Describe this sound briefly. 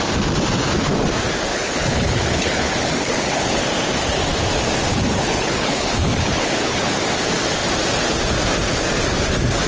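Steady rush of water spilling over a small weir into a creek, with wind gusting on the microphone.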